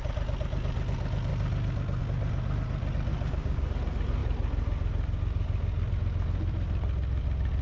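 UTB 445 tractor's four-cylinder diesel engine idling steadily.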